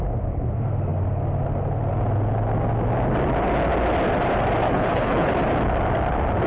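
Motorcycle engine running as the bike is ridden, picked up by a helmet-mounted action camera, with a steady low engine note at first; about three seconds in, wind and road noise rises and covers the engine.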